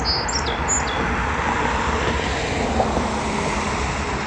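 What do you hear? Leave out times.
Canadian Pacific diesel locomotives rolling slowly past, their engines giving a steady low rumble.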